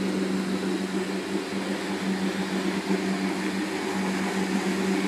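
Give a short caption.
A boat engine running steadily under way, a constant drone with water rushing past the hull and wind on the microphone.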